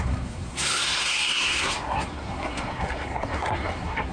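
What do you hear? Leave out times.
Heavy cement tanker semi-truck creeping over a rough gravel road, with a low rumble under it and repeated short bursts of loud hissing, about seven in all and unevenly spaced.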